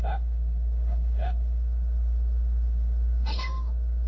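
BMW M Roadster's engine idling with a steady low hum. Short stretches of voice sound over it, and near the end there is a brief high-pitched vocal squeal.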